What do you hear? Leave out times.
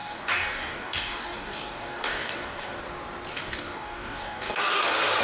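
A few sharp metallic clicks from a wrench loosening a motorcycle's oil drain plug.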